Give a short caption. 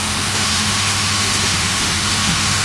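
Steady pattering and trickling of water, over a low steady hum.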